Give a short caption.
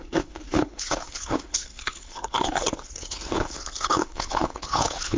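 Hard ice cubes being bitten and chewed close to a clip-on microphone.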